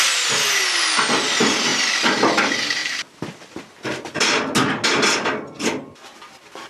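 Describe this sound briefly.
Angle grinder working steel.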